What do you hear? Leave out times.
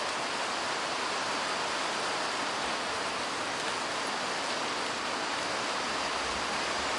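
Steady light rain falling, a constant hiss and patter.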